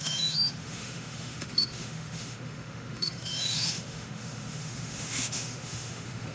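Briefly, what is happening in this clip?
Touchscreen control panel of a JeioTech ISF shaker incubator beeping as its keys are pressed: a handful of short single high beeps and two brief multi-tone chirps, over a steady low hum.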